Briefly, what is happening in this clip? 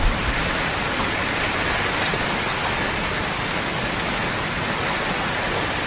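Heavy rain falling on open pond water: a steady, even hiss of countless drops hitting the surface.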